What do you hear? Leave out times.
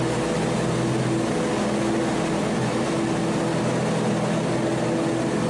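New Holland L170 skid-steer's diesel engine running steadily under load while its front-mounted sawdust spreader works.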